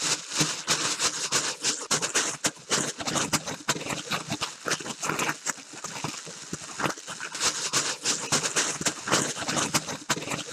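Plastic sheeting being crumpled and handled: a dense, irregular crinkling crackle of many sharp clicks, somewhat softer midway.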